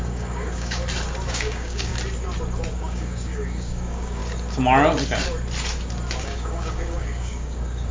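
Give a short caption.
Trading cards and foil card packs being handled on a table: soft rustles and light clicks as card stacks are squared and packs are moved.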